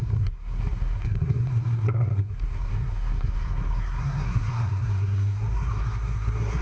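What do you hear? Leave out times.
Farm tractor's diesel engine running under load close to the microphone as its front loader pushes a heap of poultry litter, a heavy steady low rumble.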